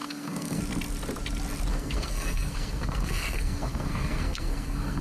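Water sloshing and knocking against a plastic fishing kayak's hull, with scattered clicks and knocks, one sharper near the end. A steady low rumble comes in just under half a second in.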